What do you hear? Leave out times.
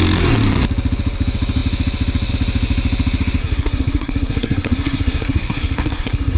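Dirt bike engine being ridden hard on a sandy trail, revving up in two long pulls.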